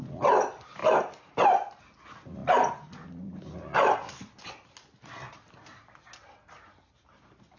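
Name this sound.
dog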